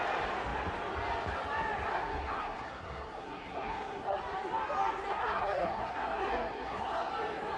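Boxing arena crowd: a steady hubbub of many voices shouting and calling out at once, with a couple of brief thumps around the middle.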